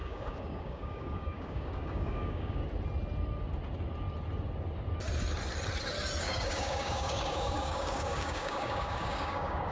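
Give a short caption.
1:16-scale RC Western Star 49X dump truck driving over gravel: a steady running sound of its electric drive, with low wind rumble on the microphone.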